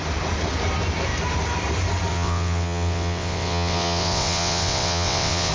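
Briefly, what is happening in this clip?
Pro field pulling tractor's turbocharged diesel engine rumbling at the line.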